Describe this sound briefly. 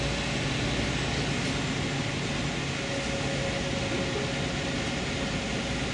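Utility bucket truck's engine running steadily at idle.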